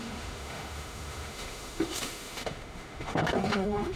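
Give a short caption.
Dishes set down on a wooden table.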